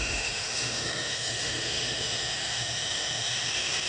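Plarail Rebecca toy engine's single-AA electric motor running as the engine is held in the hand, its gears and wheels giving a faint, steady whir.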